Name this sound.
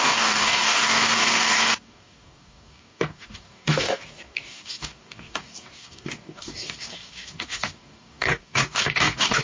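paint scraper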